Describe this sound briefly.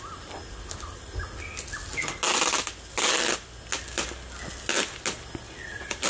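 Clear plastic wrap crinkling and packing tape being pulled off its roll, in about a dozen short, loud, irregular bursts, as the film is taped onto a bamboo frame.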